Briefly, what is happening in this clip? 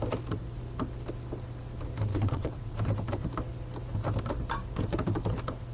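Typing on a computer keyboard: irregular runs of keystroke clicks with short pauses, over a steady low hum.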